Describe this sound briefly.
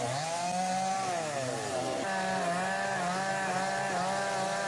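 Petrol chainsaws cutting fallen tree trunks and branches. The engines rev up and drop back again and again as the saws bite and ease off.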